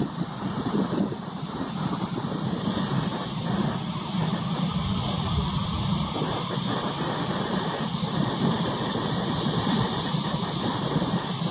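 Steady coastal ambience of wind and choppy sea: a low rumble under a rushing hiss that grows stronger about two and a half seconds in.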